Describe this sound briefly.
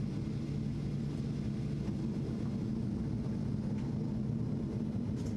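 Cabin noise inside a Boeing 737-800 taxiing on the ground: its CFM56-7B turbofan engines running at low taxi power, a steady loud drone with a low hum that shifts slightly in pitch.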